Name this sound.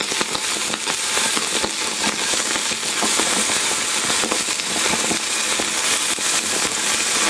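sizzling meat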